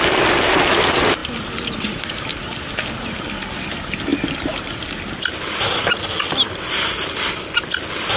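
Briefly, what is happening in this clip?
Chicken pieces deep-frying in a wok of hot oil.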